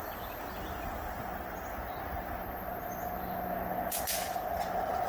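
A slingshot's flat bands (Snipersling .5) are released in a shot, giving a sharp double snap about four seconds in, over a steady background hum.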